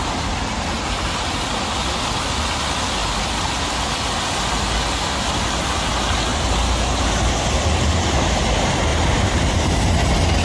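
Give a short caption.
Steady outdoor noise.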